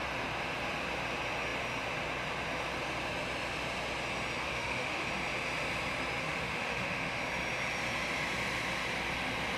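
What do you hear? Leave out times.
Airbus A320-214's two CFM56-5B turbofan engines running at low taxi power as the jet rolls toward the camera: a steady, loud rushing whine, strongest in a high hissing band.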